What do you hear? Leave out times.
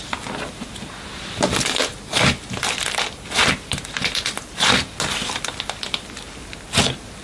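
Thick chocolate-brown butter slime being pressed and squeezed by hand, giving short, sharp crackles at irregular intervals, in clusters.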